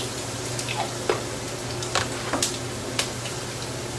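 Garlic slices frying in hot oil in a Teflon pan: a handful of small scattered pops and crackles over a low steady hiss.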